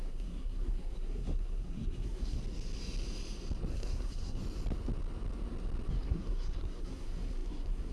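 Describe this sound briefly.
Steady low rumble of engine and tyre noise heard from inside a moving vehicle's cabin.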